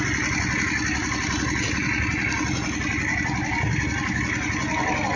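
Spectators murmuring over a steady low rumble; about four seconds in, a single dull thump as the football is kicked from the penalty spot.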